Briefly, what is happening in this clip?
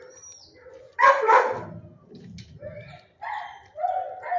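Shelter dogs barking in their kennels.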